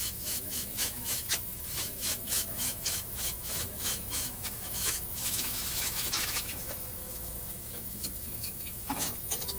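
A knife blade scraping excess cured investment off the top of a ring-casting flask, in quick strokes about three a second for the first half. The strokes then thin to a few scattered scrapes and knocks as the rubber base is worked off the flask.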